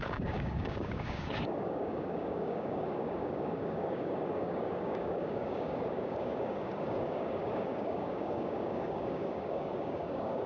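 A few footsteps on rocky ground, then steady wind noise with no distinct events.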